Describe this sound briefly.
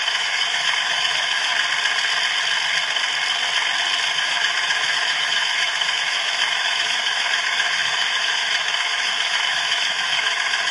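Model railway running noise: a steady, even, whirring mechanical rattle of small motors and gears.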